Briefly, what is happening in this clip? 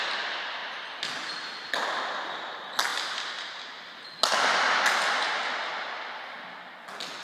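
A rally of paleta cuir (Basque pelota played with a leather ball and wooden bats).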